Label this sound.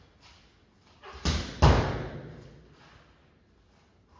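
training dummy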